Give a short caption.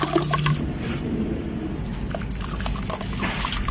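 Dry, gritty sand-cement lumps being crushed and crumbled by hand, with sand and crumbs trickling and splashing into water in a steel tub. Many small crackles run throughout.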